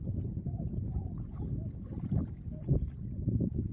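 Wind buffeting the microphone in gusts, over lake water lapping against shore rocks.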